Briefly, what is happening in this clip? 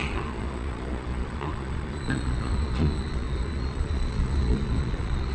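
WashTec SoftCare² Pro rollover car wash in its 40-bar contour high-pressure pass: high-pressure water jets spraying as the gantry works over the car, a steady rumbling hiss.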